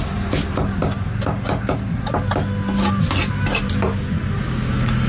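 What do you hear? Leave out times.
A knife scraping scales off a large snakehead fish on a wooden block.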